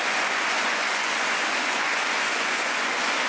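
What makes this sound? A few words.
audience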